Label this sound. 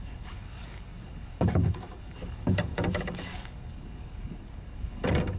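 boat hull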